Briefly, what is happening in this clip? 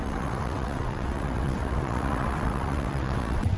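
Steady outdoor city background noise.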